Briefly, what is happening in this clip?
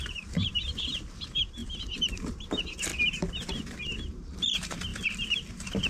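Baby chicks peeping continuously, many short high cheeps overlapping, with occasional low knocks and rustles among them.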